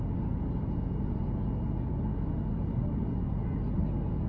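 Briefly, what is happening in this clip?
Steady low rumble of a Boeing 737-800, engine and airflow noise heard from inside the cabin, with a faint steady high whine above it.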